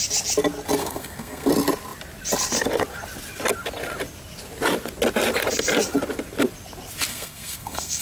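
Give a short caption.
Hands handling a clear plastic-bottle bird trap, with its wire and pliers.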